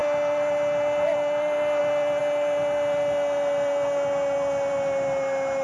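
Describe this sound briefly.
A Brazilian football commentator's long, drawn-out goal cry: one held 'Goooool' on a single note that sinks slowly in pitch.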